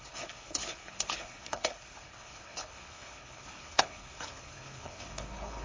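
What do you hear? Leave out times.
Metal spatula scraping and knocking against a pan while stir-frying chunks of chicken and pork, in irregular sharp clacks, with a faint sizzle of the meat underneath.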